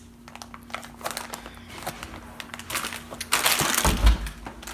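Crinkling of a plastic candy wrapper in short, scattered crackles. About three and a half seconds in comes a louder rustle with a low bump as the camera is handled and moved.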